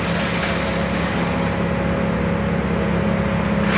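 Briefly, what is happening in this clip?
Tow-behind wood chipper's engine running steadily with a low drone.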